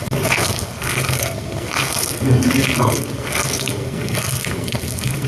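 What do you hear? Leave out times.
Fingers kneading and mixing wet, water-soaked rice with mashed potato and omelette on a steel plate: soft, irregular squelching and crackling, with a few sharp clicks against the plate.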